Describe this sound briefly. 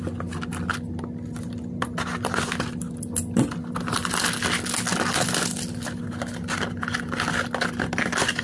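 Cardboard trading-card blaster box being torn open and handled: irregular tearing, crinkling and scraping of the packaging with scattered sharp clicks.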